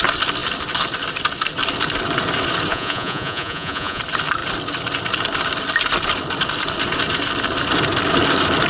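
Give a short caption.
Mountain bike descending fast over loose scree and gravel: tyres crunching, stones clattering and the bike rattling, under wind rushing over the camera microphone.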